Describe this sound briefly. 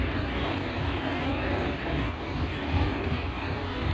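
Yanmar marine diesel engine of a lifeboat running steadily and loud, having just caught on the key with its newly installed starter motor.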